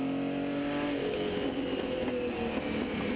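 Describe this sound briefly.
Porsche 917K's air-cooled flat-12 racing engine heard from on board, loud throughout. Its pitch climbs under acceleration and falls as the car slows.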